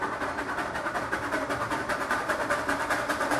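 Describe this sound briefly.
15-inch gauge steam locomotive Spirit of Adventure approaching and passing, its chuffing exhaust and wheels on the rails growing steadily louder to a peak.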